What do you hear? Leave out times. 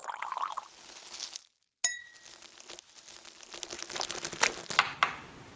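Spoon and liquid in a glass mug.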